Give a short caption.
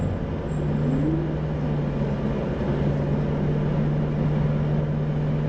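Isuzu Erga (2PG-LV290N3) city bus diesel engine running with a steady hum.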